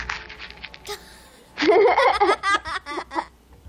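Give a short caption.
Giggling laughter.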